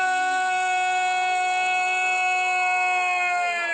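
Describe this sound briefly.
A border guard's long, drawn-out shouted parade command.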